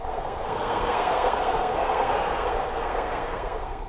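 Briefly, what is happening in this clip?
A person breathing slowly.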